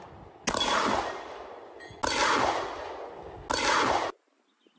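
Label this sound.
pistol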